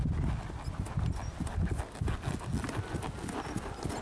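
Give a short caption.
Hoofbeats of a ridden bay pony trotting on grass turf.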